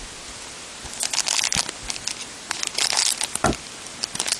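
Trading card pack wrapper crinkling and tearing as it is opened by hand: a run of crackles starting about a second in and returning near the end, with one sharp knock about three and a half seconds in.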